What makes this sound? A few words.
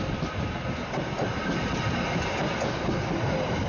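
electric train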